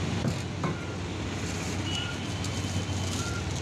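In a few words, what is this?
traffic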